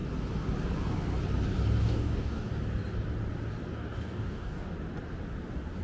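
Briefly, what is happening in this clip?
Street traffic.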